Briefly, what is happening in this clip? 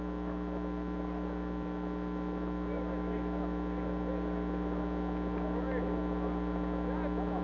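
Steady electrical mains hum with many overtones, the loudest thing throughout, over faint, indistinct background sounds.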